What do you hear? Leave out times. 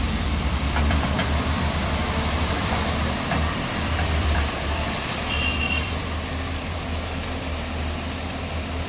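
Heavy diesel engines running with a steady low rumble: a loaded dump truck pulling away, with a Tata Hitachi hydraulic excavator working behind it.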